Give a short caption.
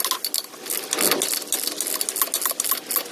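A wrench working the flywheel bolts of a 1928 Chrysler inline-six.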